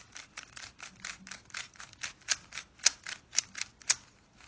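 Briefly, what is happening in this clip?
A 3x3 Rubik's Cube being turned by hand over and over, alternating left-side and top-layer turns.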